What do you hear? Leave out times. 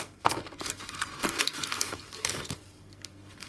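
Packaging being handled: a plastic zip-lock bag crinkling while foam trays and a cardboard box are shuffled about, in a run of irregular rustles and light knocks.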